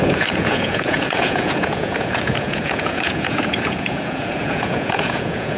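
Scattered raindrops ticking irregularly, several a second, as a thunderstorm arrives, over a steady hiss of wind.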